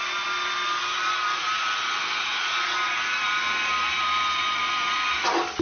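DeWalt variable-speed rotary buffer running steadily at about 1700 RPM with a foam pad, compounding fresh paint: a steady whine. About five and a half seconds in, a sudden sharp clack and a thump, and the buffer's whine stops.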